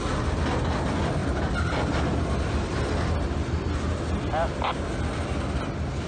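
Freight cars of a train, centerbeam flatcars and covered hoppers, rolling past with a steady low rumble of steel wheels on rail. A brief higher-pitched sound comes about five seconds in.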